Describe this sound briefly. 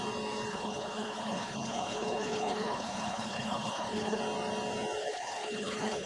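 Steady machine hum and whir.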